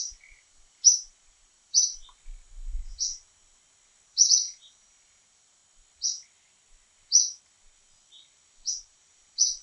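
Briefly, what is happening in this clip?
A bird chirping.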